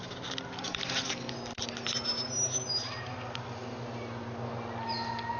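Handling noise from a handheld camera being swung about and then held at arm's length: irregular knocks and rubbing, loudest about half a second in and again around one and a half seconds in. A few short high whistles come near the middle, and some held tones near the end.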